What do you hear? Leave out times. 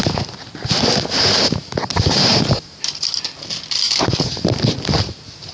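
Plastic Lego Technic parts clicking and rattling as the model is handled and its parts moved by hand.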